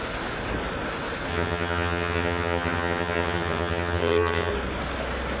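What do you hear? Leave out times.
Buses running on a road.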